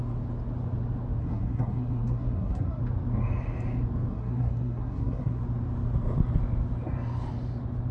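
Steady low hum in the background, with scattered light clicks and taps as hands work the fuel line fittings at the fuel filter. A brief high squeak comes about three seconds in.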